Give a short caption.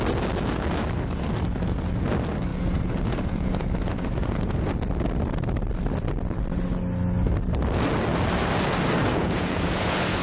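Outboard motor running at a steady pitch as a small motorboat travels across the water.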